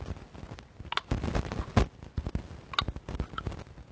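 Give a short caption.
Old church-key style lever can piercer punching and prying its way around the lid of a tin soup can: a long series of sharp metal clicks and pops at uneven intervals, some with a brief ring.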